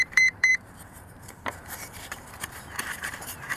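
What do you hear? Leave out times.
Electric RC plane's speed controller sounding its arming tones through the motor as the flight battery is connected.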